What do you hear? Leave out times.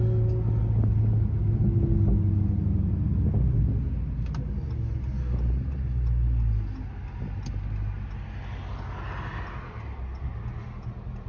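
Dodge Scat Pack's 6.4-litre HEMI V8 on the move.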